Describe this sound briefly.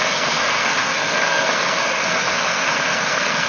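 Vervaet Hydro Trike self-propelled muck spreader running steadily as it drives across the field spreading sewage sludge.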